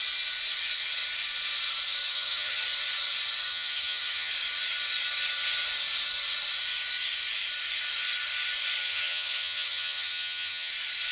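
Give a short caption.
Small handheld craft dryer running steadily, a whirring fan noise with a faint high whine, drying fresh Crayola marker ink on a sketchbook page.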